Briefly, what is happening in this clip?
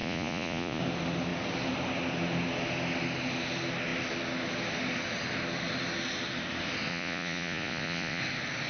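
Twin turboprop engines of an ATR 72-500 regional airliner running steadily.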